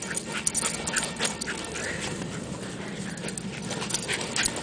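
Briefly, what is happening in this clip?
A Russell terrier playing with a large ball on grass.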